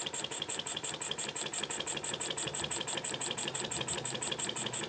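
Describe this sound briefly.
Inverted wig-wag model steam engine running on compressed air, ticking in an even rhythm.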